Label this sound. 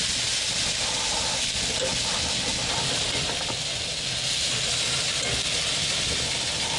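sizzling sausages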